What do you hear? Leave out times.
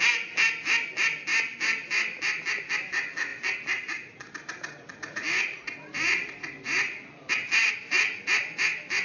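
Hand-blown mallard duck call sounded in runs of rapid short quacks.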